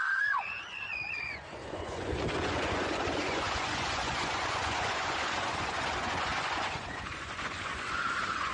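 Fury 325 steel roller coaster train rushing along its track: a loud rush of noise that swells about two seconds in, holds for about five seconds, then eases. A brief high cry glides up and down at the start.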